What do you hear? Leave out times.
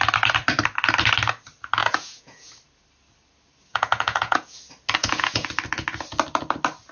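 Typing on an Epomaker SK64 mechanical keyboard with lubed Gateron Brown tactile switches and PBT keycaps, modded with internal sound-dampening foam, three layers of tape and Holee-modded stabilizers.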